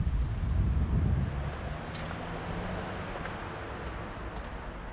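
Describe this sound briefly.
Road traffic passing.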